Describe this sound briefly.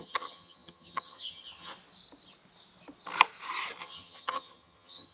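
Knife cutting peeled potatoes into chunks on a wooden cutting board: irregular sharp knocks of the blade striking the board, with crisp slicing sounds between them. Birds chirp in the background.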